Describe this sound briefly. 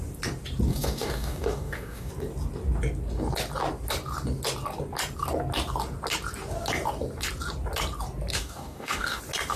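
Close-up sounds of a person biting and chewing fried chicken.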